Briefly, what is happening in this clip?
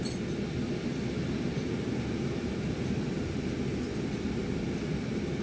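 Transit bus engine running steadily, heard from inside the passenger cabin as an even low rumble.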